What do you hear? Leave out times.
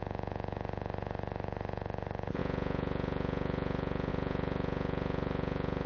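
Steady hum of many even overtones with a fast, regular flutter.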